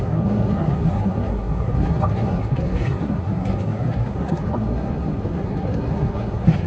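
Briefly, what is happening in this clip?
Steady road and engine rumble inside a semi truck's cab at highway speed.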